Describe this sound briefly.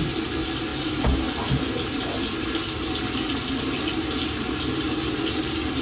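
Water running steadily in a bathroom, an even hiss.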